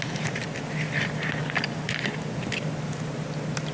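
A few faint clicks and crinkles of a plastic water bottle being picked up and opened, over a low steady hum.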